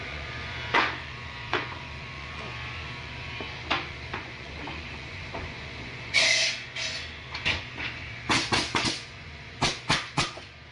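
Pneumatic nail gun firing nails into wooden pallet boards: sharp single shots spaced a few seconds apart, then a quick run of several shots near the end, over a steady low machine hum.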